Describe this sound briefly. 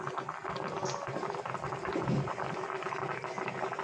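Fish broth boiling in a cooking pot, a dense, steady crackle of small bubbles bursting.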